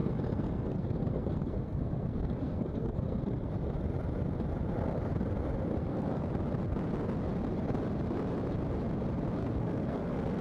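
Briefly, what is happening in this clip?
Steady rush of wind over the microphone mixed with the running engine of a Honda CBR sport motorcycle cruising at road speed.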